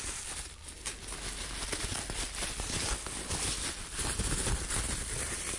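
Red plastic bubble-wrap pouch and bagged parts being handled, rustling and crinkling with scattered small crackles.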